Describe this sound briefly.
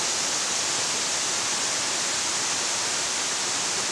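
Waterfall: a steady, hissing rush of falling water.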